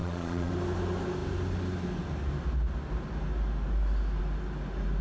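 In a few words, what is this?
vehicle engine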